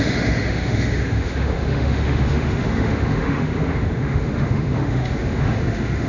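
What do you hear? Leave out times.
Heavy trucks' diesel engines running as the lorries pull out one after another, the engine note rising as one accelerates away. There are a couple of short horn toots.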